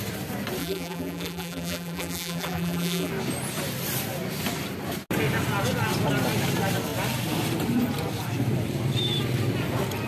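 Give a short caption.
Roadside street ambience: a steady rumble of passing traffic with indistinct voices of people around.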